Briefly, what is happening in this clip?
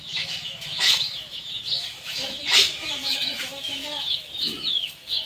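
Chickens clucking with small birds chirping over them.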